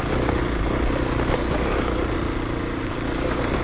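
Kawasaki KLX250 single-cylinder four-stroke dirt bike engine running steadily under load while climbing a rocky hill.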